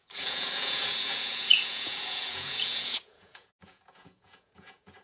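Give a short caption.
Power drill boring a quarter-inch hole in a wooden panel for a T-track bolt: two brief blips of the motor.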